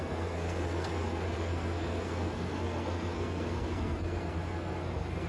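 Diesel engine of a Caterpillar crawler bulldozer running steadily under load as it pushes soil, a constant low drone.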